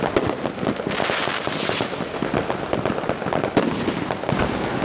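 Handheld Morning Glory sparkler fireworks burning: many irregular sharp pops and crackles, with a burst of fizzing hiss about a second in.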